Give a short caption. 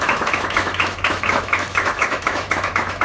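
A small audience clapping, many hands at once in a dense, even patter that keeps going through the blackout between sketches.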